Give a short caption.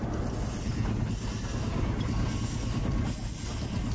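Steam engines at work: a steady mechanical clatter over a low hum.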